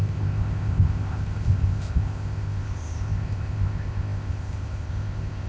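Steady low engine rumble with an even hum, and a couple of faint knocks about a second in.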